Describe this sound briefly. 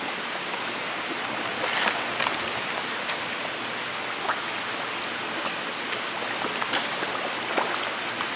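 Steady rush of pond water with a few brief splashes, from a crowd of koi churning the surface as they feed.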